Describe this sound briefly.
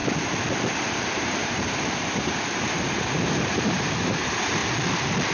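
Heavy ocean surf breaking over rocks and churning into white water, a loud, steady rush of noise, with wind buffeting the microphone.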